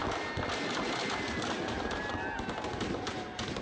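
Firecrackers packed inside a burning Ravana effigy going off in a rapid, continuous rattle of bangs, with thin whistling tones above it.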